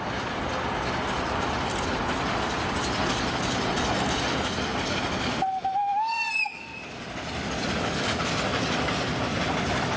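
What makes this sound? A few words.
steam train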